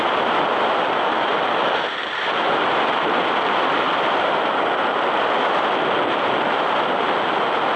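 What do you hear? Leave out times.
Steady rushing wind noise on the microphone, with no pitch or rhythm.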